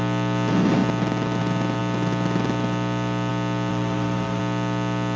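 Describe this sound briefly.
Steady electrical mains hum and buzz with many overtones, loud and unchanging, as if the recording holds only line noise.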